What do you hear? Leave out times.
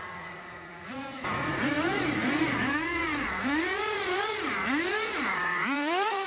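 Radio-controlled car's motor revving up and down with the throttle.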